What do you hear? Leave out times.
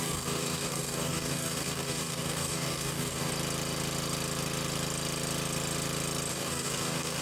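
Small petrol-engine water pump running steadily at a constant speed, with water rushing from its discharge hose.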